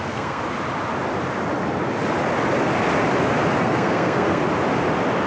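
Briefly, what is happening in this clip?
Ocean surf breaking and washing over rocks, a steady rushing that slowly swells and eases, with some wind on the microphone.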